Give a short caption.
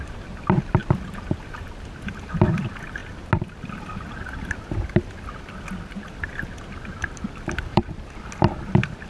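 Muffled underwater sound picked up by a camera held underwater while snorkeling: a low wash of moving water broken by irregular sharp clicks and knocks, some in quick pairs.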